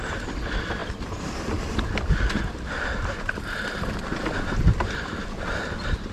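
Cube mountain bike ridden over a muddy, bumpy forest trail: tyre rumble and wind buffeting on the action-camera microphone, with chain and frame rattles and a few heavier knocks over bumps, about two and four and a half seconds in. A freewheel hub buzzes in stretches while the rider coasts.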